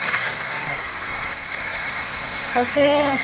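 Small electric blender with a grinder cup running steadily, grinding spice paste; a voice comes in over it near the end.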